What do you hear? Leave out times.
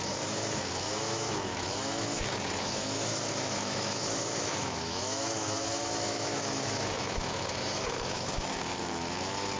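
Gas string trimmer running, its engine pitch rising and falling over and over as the throttle is worked while the line cuts grass, over a steady high hiss.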